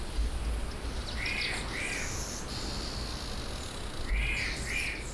Tusimpe dorm, Binga, Zimbabwe - birds in the mnemu trees...
...morning sounds in front of my window… weaver birds in the mnemu trees, sounds from my brothers at the kitchen getting in to swing, school kids still passing by on the path along the fence ...